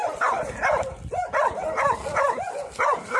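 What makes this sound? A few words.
dog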